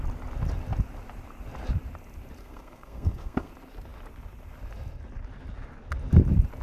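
Mountain bike rolling over rocky dirt singletrack: tyres and frame knock and rattle over rocks, the loudest jolt about six and a half seconds in, over the rumble of wind on the microphone.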